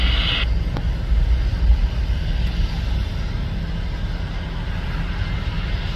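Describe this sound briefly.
Distant John Deere tractor pulling a soybean planter across a wheat-stubble field: a low, uneven rumble that surges irregularly.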